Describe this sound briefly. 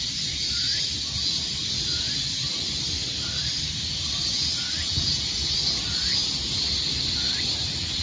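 Woodland insects making a steady high buzz.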